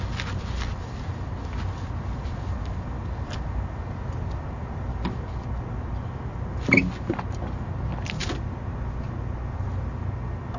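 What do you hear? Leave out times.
Long-handled deck brush working over a wet yacht bow, with scattered light taps over a steady low hum.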